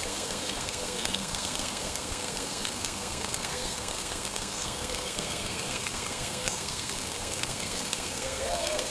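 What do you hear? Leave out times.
Rain falling steadily.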